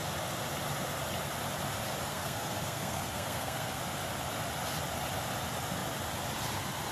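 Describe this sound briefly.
Shallow rocky creek rushing steadily over a riffle of small rapids.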